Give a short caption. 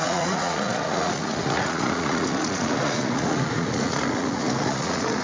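Off-road enduro motorcycle engine revving, its pitch rising and falling with the throttle as the bike climbs over rough dirt.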